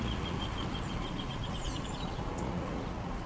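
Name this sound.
vehicle engine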